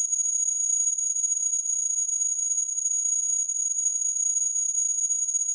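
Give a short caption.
Pure 6705 Hz sine-wave test tone: a single steady high-pitched tone at constant level, with no overtones and no breaks.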